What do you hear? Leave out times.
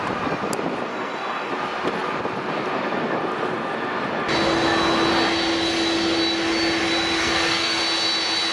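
Airliner engines running with a steady hum and a high, steady whine over a wide rush of noise.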